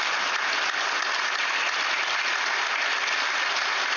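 Many people applauding together: dense, steady clapping at an even level.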